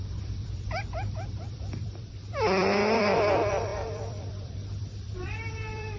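Sleeping cat vocalising in its sleep through a handheld karaoke microphone: a quick run of six or seven little chirps, then a louder wavering meow about two and a half seconds in and a shorter one near the end, over a steady low hum.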